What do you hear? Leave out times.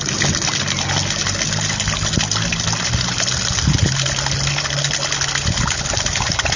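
Thin garden fountain jet trickling and splashing into a small pond, with a dog wading and splashing in the water around the jet.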